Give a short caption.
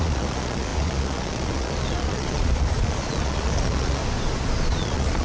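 Steady rush of river water, with wind buffeting the microphone in low gusts.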